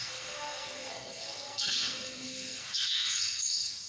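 Chalk writing on a blackboard, three short scratchy strokes about a second apart in the second half, with birds chirping faintly in the background.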